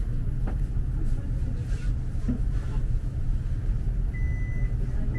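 Low rumble of a tram rolling slowly into a stop, heard from inside the car. About four seconds in, a thin high steady tone begins and recurs in short pieces.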